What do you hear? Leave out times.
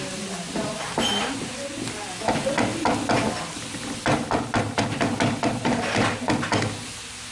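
Chopped vegetables sizzling in oil in a frying pan, stirred with a wooden spatula.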